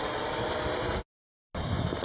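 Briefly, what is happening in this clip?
Parrot AR.Drone 2.0 quadcopter's rotors whirring close by: a steady buzzing hiss that slowly fades.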